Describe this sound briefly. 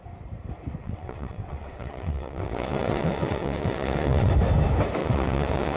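Electric limited express train passing close by, its wheels clicking over the rail joints.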